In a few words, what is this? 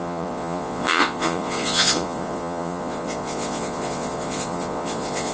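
side cutters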